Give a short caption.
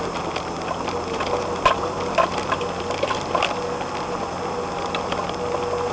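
Vehicle engine running steadily at low speed under load on a rough dirt track, heard from inside the cab, with frequent clicks and knocks from the body and contents rattling over bumps.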